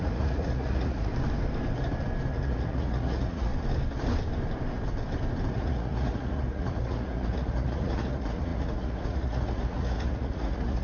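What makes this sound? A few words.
bus engine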